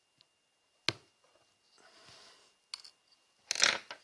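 Small metal and plastic parts of an RC car differential clicking and clinking as they are handled with a small screwdriver: a sharp click about a second in, a couple of lighter clicks near three seconds, and a louder clatter of clinks just before the end.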